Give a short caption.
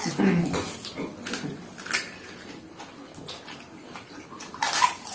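Hurried eating of pani puri: the crisp puris crunching and the spiced water slurped, with irregular chewing and mouth noises and scattered sharp crackles.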